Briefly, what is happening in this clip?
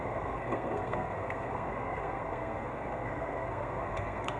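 A steady mechanical hum with a thin high whine, unchanging throughout, like an idling engine or an appliance running. A few faint clicks of eating are heard now and then.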